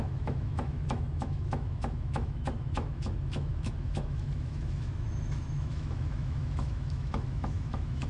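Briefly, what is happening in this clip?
Steady low rumble of street traffic and engines.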